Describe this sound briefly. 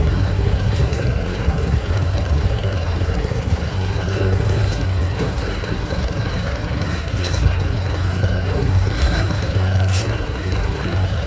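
Mercedes-Benz Arocs 2830 rubbish truck's diesel engine running steadily at low revs as the truck manoeuvres slowly.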